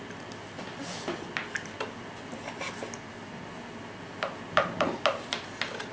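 Scattered soft clicks and taps of a spoon in a plastic bowl during spoon-feeding, over quiet room tone.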